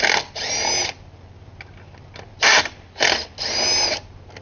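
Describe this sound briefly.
Compact DeWalt cordless impact driver loosening the 8 mm bolts that hold the LS V8's intake manifold to the heads.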